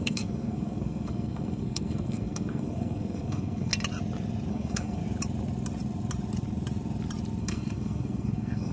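A steady low engine hum, with a scattering of light clicks of spoons against plates.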